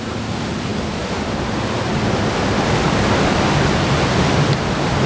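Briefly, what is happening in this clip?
Off-road 4x4 Jeep driving past through a muddy, waterlogged track: engine running under its tyres churning and splashing mud and water. It grows louder as it nears, peaks as it passes and fades away.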